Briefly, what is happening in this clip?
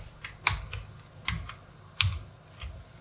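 Typing on a computer keyboard.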